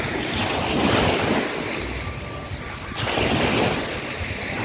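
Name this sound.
waves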